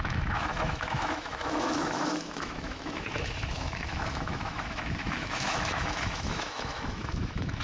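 Mountain bike riding fast down a loose gravel trail: wind buffeting the microphone with a low rumble, while the tyres crunch and the bike rattles over stones in many small clicks. Two stretches of louder hiss come about half a second in and again past the middle.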